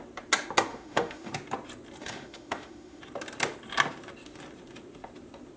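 Screwdriver backing out the power-supply mounting screw inside a desktop PC's sheet-metal case: irregular small metallic clicks and taps, a few louder ones about half a second in and again around three and a half seconds in.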